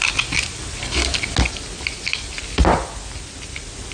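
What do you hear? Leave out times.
Blade cutting through a translucent bar of soap: a run of crisp, crunching cuts and small clicks as thin pieces break off, four of the cuts louder than the rest.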